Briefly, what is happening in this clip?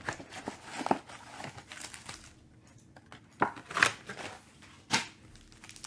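A cardboard Panini Prism football mega box being torn open by hand and its foil card packs ripped open, with scattered sharp tearing and crinkling.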